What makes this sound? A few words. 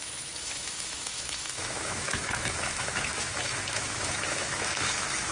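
frying pan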